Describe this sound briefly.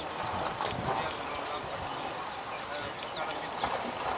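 A bird calling over and over outdoors.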